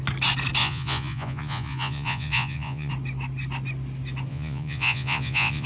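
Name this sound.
dog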